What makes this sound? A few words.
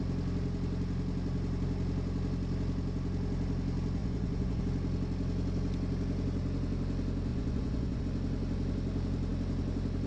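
boat engine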